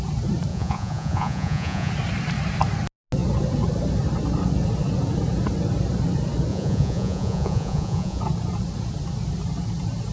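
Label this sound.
rumble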